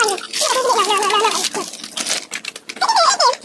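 Short, high-pitched animal calls, several in quick succession, each sliding down in pitch, with light clicks and patter between them.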